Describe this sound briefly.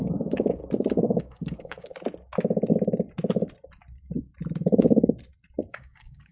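Croakers calling underwater, heard through a hydrophone.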